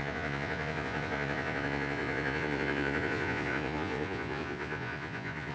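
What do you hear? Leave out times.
Kubota RT120 single-cylinder diesel engine of a two-wheel walking tractor running steadily with a rapid, even beat.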